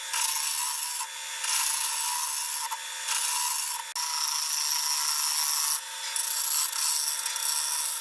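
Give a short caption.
Bowl gouge cutting into a spalted beech bowl blank spinning fast on a wood lathe.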